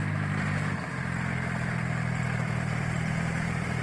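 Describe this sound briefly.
Small four-wheel tractor's diesel engine running steadily as it pulls a trailer over a muddy track.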